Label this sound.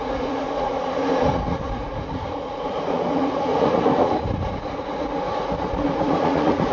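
freight train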